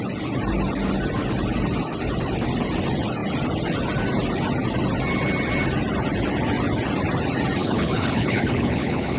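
MTR Light Rail car pulling slowly past close by: a steady low rumble of its motors and wheels on the rails.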